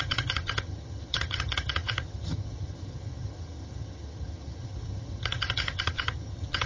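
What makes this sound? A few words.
mechanical keyboard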